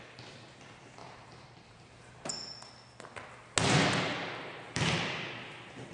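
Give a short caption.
Volleyball smacking off forearms and hands and bouncing on the hardwood gym floor.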